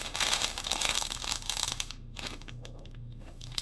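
Clear plastic packaging bags crinkling as they are handled. The crinkling is dense for about the first two seconds, then thins to a few scattered crackles.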